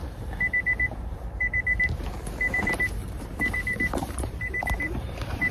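Car warning chime beeping in quick groups of four high beeps, about one group a second, inside the car cabin, with a few sharp knocks and rustles of movement, the loudest about four and four and a half seconds in.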